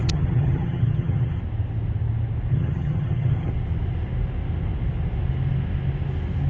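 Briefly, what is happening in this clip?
Steady low rumble of tyre and road noise heard inside the cabin of a Tesla electric car driving through a road tunnel.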